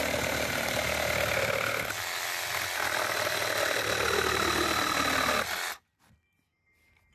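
Ryobi One+ cordless reciprocating saw cutting through the weathered slats of a wooden pallet, held one-handed. It runs steadily for about six seconds, then stops abruptly.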